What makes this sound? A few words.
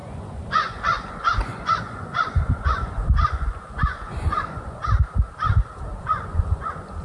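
crow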